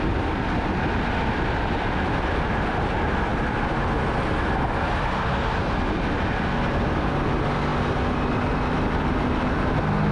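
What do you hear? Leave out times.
Kawasaki Vulcan S 650's parallel-twin engine running at speed, mostly under loud, steady wind rush on the microphone.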